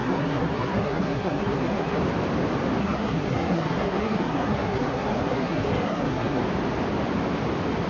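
Steady rushing ambient noise, even and unbroken, with no distinct events.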